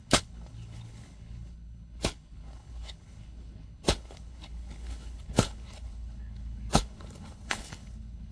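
Repeated sharp, dry strikes of a hand tool, seven in all, spaced roughly one to two seconds apart.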